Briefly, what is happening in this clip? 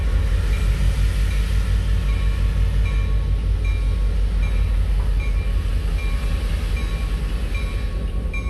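EMD SW8 diesel switcher's eight-cylinder 567 two-stroke engine running with a steady low throb as it pulls a 4-8-4 steam locomotive.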